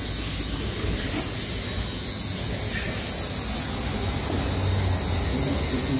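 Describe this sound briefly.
Steady room noise in a shop: an even hiss with a low hum underneath, with no distinct events standing out.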